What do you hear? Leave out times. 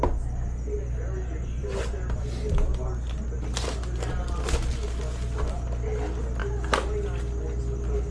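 A cardboard blaster box of baseball cards being handled and opened, with its foil packs set down: scattered sharp clicks, taps and crinkles, over a low steady hum.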